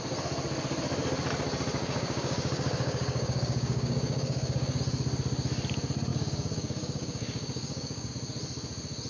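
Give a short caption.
Steady, high-pitched chorus of insects in two bands, with a faint regular pulse.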